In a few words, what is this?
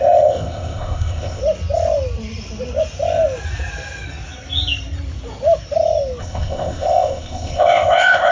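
dove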